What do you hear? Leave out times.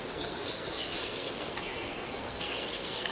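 Steady rush of running water, like a stream.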